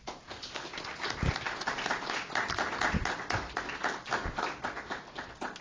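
Small audience applauding, a dense patter of many hands clapping that swells toward the middle and dies away near the end.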